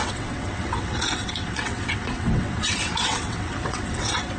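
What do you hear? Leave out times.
Metal slotted spatula scraping and stirring mutton trotters in thick yogurt masala in a pressure cooker pot, in irregular strokes. Under it is a light sizzle of the masala frying down (bhunai).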